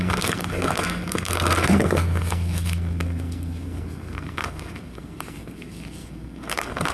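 Clear plastic packaging crinkling and rustling as craft ribbons are handled, in irregular bursts. It dies down around the middle and picks up again just before the end.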